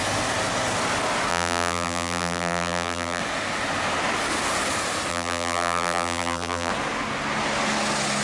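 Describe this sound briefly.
Road traffic: cars passing one after another, each swelling and fading over a steady low engine hum.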